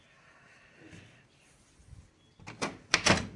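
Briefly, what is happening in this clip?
A curtain being pushed aside by hand at a barred window.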